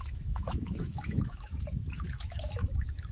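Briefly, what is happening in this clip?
Water splashing and trickling in a plastic tub as hands scoop water over a puppy and rub its wet coat, in many short, irregular splashes.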